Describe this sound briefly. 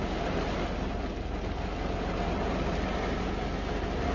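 Heavy rain on a car's windshield and roof, heard from inside the cabin, swelling and easing in slow waves.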